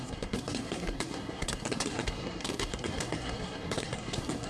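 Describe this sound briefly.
Fireworks display firing a rapid barrage.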